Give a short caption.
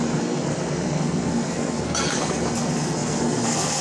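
Fabrication shop floor.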